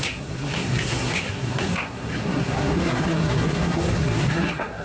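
Long metal spatula scraping and clanking against a steel wok as fried noodles are stir-fried, with sizzling over a steady low rumble. The clanks come mostly in the first second or so.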